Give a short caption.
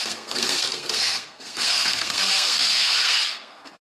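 Protective plastic film being peeled off a tempered-glass PC case side panel.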